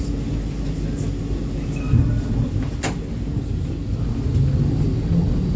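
Inside an E2 Class tram on the move: a steady low rumble of the tram running, with a knock about one and a half seconds in and a sharp click a second later. Near the end, a low hum grows louder and starts rising in pitch as the tram picks up speed.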